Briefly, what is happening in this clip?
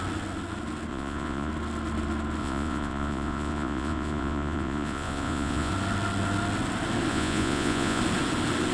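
Model aircraft's motor heard through its onboard camera, running steadily over a haze of wind and vibration noise, its pitch shifting in steps a few times as the throttle changes.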